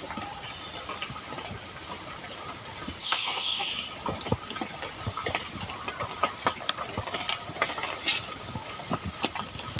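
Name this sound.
insects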